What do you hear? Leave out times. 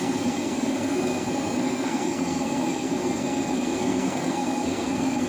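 Steady roar of gas wok burners running under the woks.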